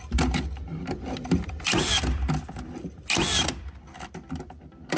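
Metabo HPT NR3665DA cordless metal connector nailer driving nails through a metal hurricane tie: four sharp shots about a second and a half apart, the middle two the loudest.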